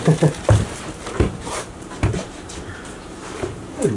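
A dog making several short sounds, most within the first two seconds or so and a fainter one near the end.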